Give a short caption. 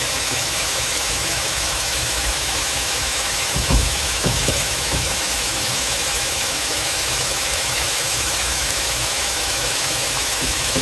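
Diced chicken with green beans and carrots sizzling steadily in a frying pan over high heat, with a few light knocks now and then.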